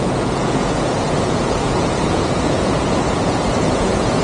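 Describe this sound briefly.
Steady rushing of a waterfall, its falling water making a continuous even roar that grows gradually a little louder.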